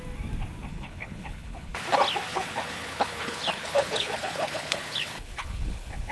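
Domestic hens clucking in short, repeated calls over a low rumble. A little over one and a half seconds in, the background changes abruptly to a steady hiss with a quicker run of clucks, and it switches back to the rumble shortly before the end.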